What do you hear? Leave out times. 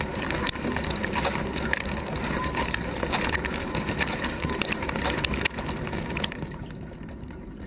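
Water jets from a Gorenje GS 53314 W dishwasher's spray arm spraying and splashing over the racks, dishes and tub walls in the wash cycle, heard from inside the tub.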